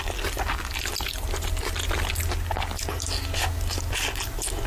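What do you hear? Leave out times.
Close-miked eating: wet chewing and crunching with many irregular small clicks, and a spoon scraping against the bowl, over a steady low hum.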